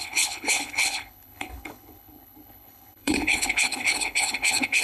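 A spoon stirring fast in a glass bowl, scraping the sides and bottom in quick even strokes of about four or five a second, with a short pause in the middle. It is stirring a heated butter, sugar, honey and egg mixture with baking soda that is foaming up. As the mass rises, the stirring sound turns softer and 'crumbly'.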